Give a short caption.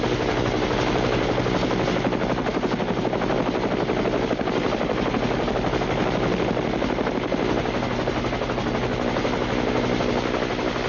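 Yuneec quadcopter's propellers and motors whirring steadily.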